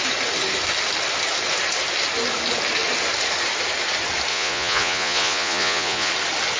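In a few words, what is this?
rainwater runoff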